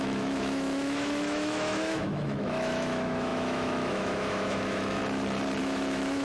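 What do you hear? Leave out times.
Supercharged V8 of a Shelby GT500 with long-tube headers, heard from inside the cabin, pulling hard on track: the engine pitch climbs steadily and drops back at several upshifts.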